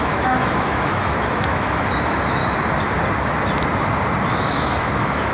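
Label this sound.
outdoor ambience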